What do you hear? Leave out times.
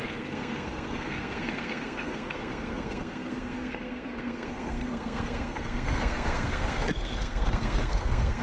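Knobby fat-bike tyres rolling along a dirt track, a steady hum.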